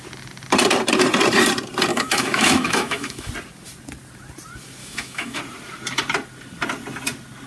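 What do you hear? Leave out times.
VHS cassette being loaded into a VCR: a few handling clicks.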